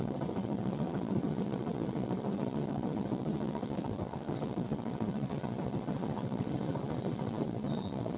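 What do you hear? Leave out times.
Passenger train running at speed, heard from inside the coach near its open door: a steady rumble of wheels on the rails and coach running noise that doesn't let up.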